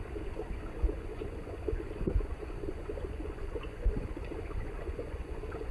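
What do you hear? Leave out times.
A shallow woodland creek trickling over rocks: a steady, gentle babble of water at a mere trickle, with occasional sharp clicks scattered through it.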